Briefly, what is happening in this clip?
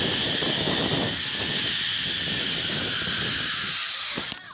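Zip-line trolley pulley running along a steel cable: a loud, steady, high-pitched whirring hiss over rough wind noise on the microphone.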